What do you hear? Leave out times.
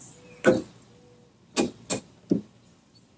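Click-type torque wrench, set to 40 foot-pounds, clicking several times at irregular intervals as it tightens a lawn mower blade bolt. Its click signals that the set torque has been reached.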